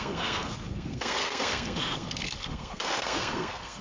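CZ Shadow 2 9mm pistol firing a rapid string of shots, with a few brief breaks between strings.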